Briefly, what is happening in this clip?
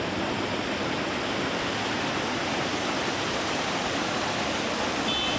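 The flooded Arpa River rushing in spate: a loud, steady noise of fast, turbulent muddy water.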